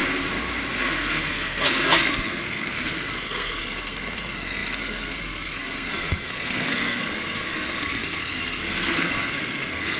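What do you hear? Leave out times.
Motocross motorcycle engine heard on board, running at low revs with its pitch rising and falling a few times as the bike rolls along, over a steady rushing noise.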